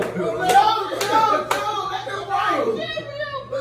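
People talking over each other in a room, with four sharp hand claps about half a second apart in the first two seconds.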